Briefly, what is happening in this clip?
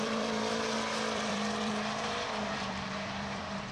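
A pickup truck and a car launching off a drag strip start line and accelerating hard down the track, their engines revving up and dropping back in pitch as they run through the gears.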